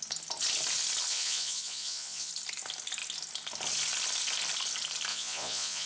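Small shallots going into hot oil in a metal kadai and deep-frying, a loud sizzle full of small pops. The sizzle jumps up about half a second in and swells again just before four seconds in, as more shallots go into the oil.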